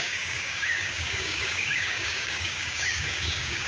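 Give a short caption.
Machete blade knocking and chopping through bamboo shoots in sharp, irregular strikes, with low thumps of handling.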